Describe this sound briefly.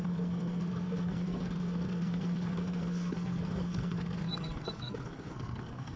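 Fishing kayak's electric motor humming steadily while underway, with water washing past the hull.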